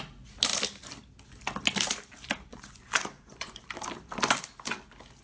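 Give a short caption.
Clear pale-blue slime full of air bubbles being pressed and squeezed by hand, giving an irregular run of small pops and crackles.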